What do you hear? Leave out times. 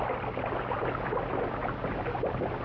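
A wild stallion splashing through a stream, a steady rush of churned water.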